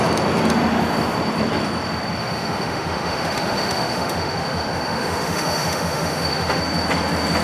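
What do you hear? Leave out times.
Canadian Pacific diesel locomotives leading a track-testing train as it approaches, the engine rumble building steadily.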